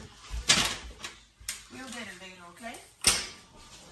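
Two sharp knocks of items being set down on a hard kitchen countertop, the first just under a second in and the second past three seconds, with a few lighter clicks between.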